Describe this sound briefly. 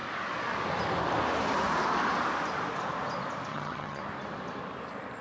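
A car passing on the road.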